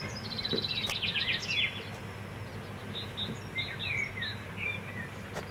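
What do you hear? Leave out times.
Small wild birds chirping: series of short high chirps.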